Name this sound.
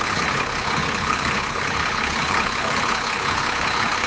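fire engine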